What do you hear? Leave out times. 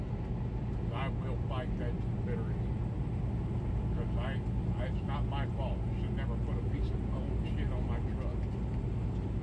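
Steady drone of a semi truck's diesel engine and tyres at highway speed, heard from inside the cab.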